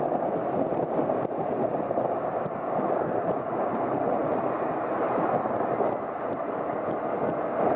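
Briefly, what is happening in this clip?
Riding noise from a Honda CBR250R motorcycle under way: a steady, even rush of wind and road noise on the microphone, with no clear engine note standing out.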